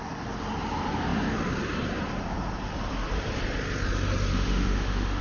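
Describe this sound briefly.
A road vehicle passes.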